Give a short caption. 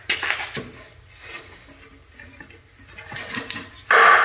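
Mallet hammering on an unglued wooden chair joint to knock a leg off the dry-fitted chair.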